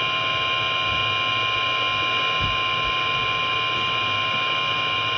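NOAA Weather Radio warning alarm tone, a steady single pitch near 1050 Hz, sounding from a weather alert radio's small speaker. It signals that a warning, here a high wind warning, is being broadcast.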